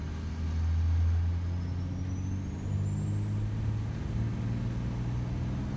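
A 5.9 L Cummins 24-valve inline-six diesel with compound turbos, working hard towing a heavy trailer up a steep grade, heard from inside the cab: a steady low engine drone whose note climbs a little about two and a half seconds in. A thin high turbo whistle rises in pitch over a couple of seconds, then holds.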